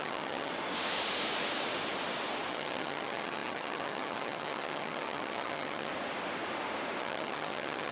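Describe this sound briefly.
Steady hiss of railway platform ambience.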